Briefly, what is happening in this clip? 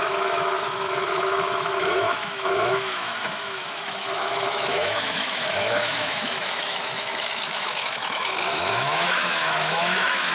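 Suzuki DT9.9 oil-injected twin-cylinder two-stroke outboard catching just after a pull-start, without choke. It runs with its revs rising and falling a few times.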